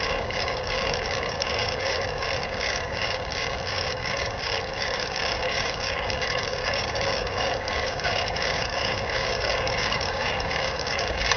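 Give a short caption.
Steady rolling noise of a fixed-gear bicycle riding on pavement, tyre and drivetrain hum mixed with wind rush.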